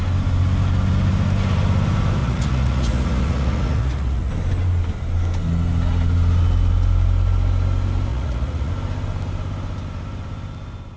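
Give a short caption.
Kenworth C509 off-highway log truck's Cummins X15 diesel, heard inside the cab, pulling hard through a run of manual gear changes. The engine note climbs and drops with each of about six shifts, and a high whistle rises and falls along with the revs.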